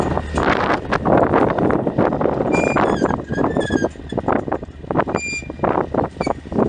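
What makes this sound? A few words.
engine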